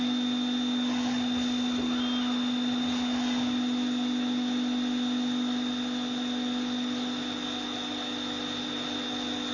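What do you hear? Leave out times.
Spindle of a five-axis vertical machining centre running with a steady high whine and hum while milling a lathe cutting tool.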